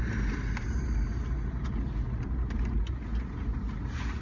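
Land Rover engine and road noise heard from inside the cab while driving: a steady low drone, with a few light clicks.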